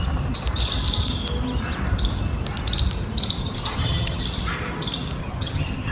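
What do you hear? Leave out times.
Steady high-pitched insect drone.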